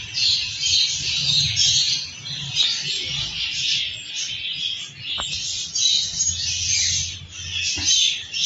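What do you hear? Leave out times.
Small birds chirping and twittering continuously, a dense high chatter with a few sharper chirps standing out, over a faint low hum.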